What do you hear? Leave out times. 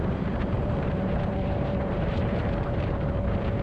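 Sport motorcycle engine running at a steady cruising speed, its note drifting slightly up and down, heard from the bike itself under heavy wind noise on the microphone.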